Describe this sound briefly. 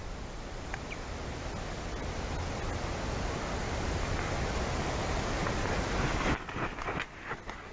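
Wind buffeting an outdoor nest webcam's microphone.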